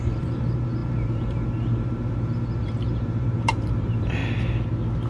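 Steady low outdoor background hum, with a single sharp click about three and a half seconds in and a brief higher-pitched sound just after it.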